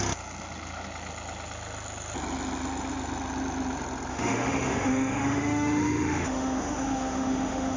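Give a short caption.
Diesel tractor engines running in a string of short clips.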